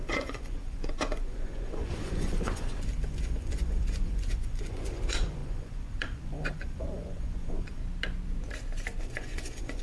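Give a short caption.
Scattered small clicks and taps of a new distributor rotor being pressed into place and the distributor cap being fitted on a Chevy 350 V8.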